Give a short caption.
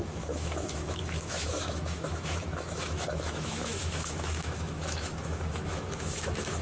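Golden retriever puppies suckling at their mother's teats: soft wet smacking and clicking.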